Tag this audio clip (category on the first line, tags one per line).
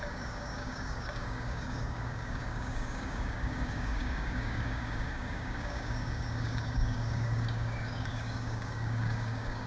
Soundscapes > Nature
alice-holt-forest
data-to-sound
Dendrophone
modified-soundscape
natural-soundscape
nature
phenological-recording
raspberry-pi
sound-installation